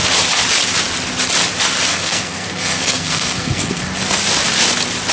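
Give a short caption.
DD 3x3 tarp being unfolded and shaken out, its fabric rustling and flapping in irregular crackles.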